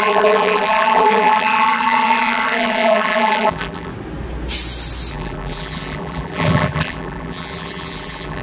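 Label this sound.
sander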